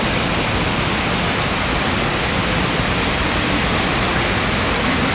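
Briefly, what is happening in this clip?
Steady, even background hiss of a large hotel lobby's room tone, with no distinct sounds standing out.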